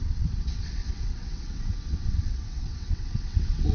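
Wind buffeting the camera's microphone: an uneven low rumble that rises and falls throughout.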